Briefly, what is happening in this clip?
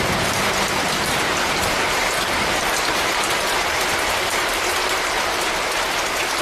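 Steady rain falling, a dense patter of drops, slowly fading out.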